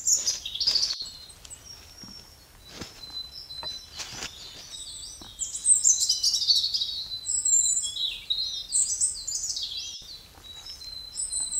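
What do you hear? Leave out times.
Several songbirds singing and chirping in high, warbling phrases and rapid trills, over a quiet background with a few faint clicks.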